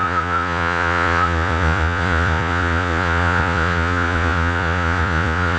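KTM RC390's single-cylinder engine under way at steady road speed, its running mixed with rushing wind noise on the rider's microphone.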